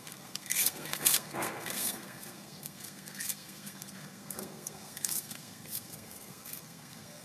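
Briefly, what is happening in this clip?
Near quiet.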